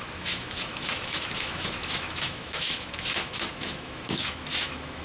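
Small glue roller being worked over glue-coated cardboard, giving an uneven run of short tacky, papery crackles and clicks, a few each second.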